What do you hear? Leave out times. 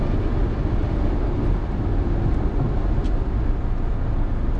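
2016 Audi S6's twin-turbo V8, with APR downpipes and an AWE Touring exhaust, heard from inside the cabin at highway speed over steady tyre and road noise.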